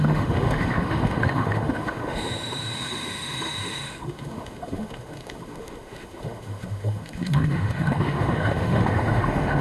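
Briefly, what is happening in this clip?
Scuba diver breathing through a regulator underwater.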